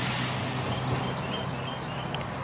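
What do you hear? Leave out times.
Outdoor birdsong: small birds chirping.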